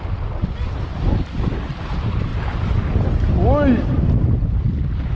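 Wind buffeting the microphone over a steady rush and splash of water along a windsurf board under sail. A short high voiced whoop comes about three and a half seconds in.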